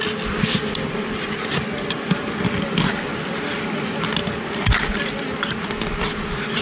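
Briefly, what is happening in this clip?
A metal digging blade scraping and chopping into dry soil and stones.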